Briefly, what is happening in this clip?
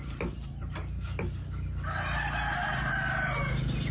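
A kitchen knife chopping spring onions on a thick wooden chopping block, giving sharp knocks.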